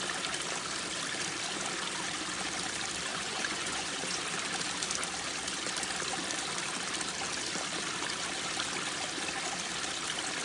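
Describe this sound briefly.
River water rushing steadily.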